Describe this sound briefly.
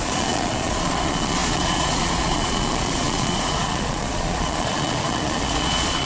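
McDonnell Douglas MD-80's rear-mounted Pratt & Whitney JT8D jet engines running steadily as the airliner taxis: an even jet rush with a thin, steady high whine.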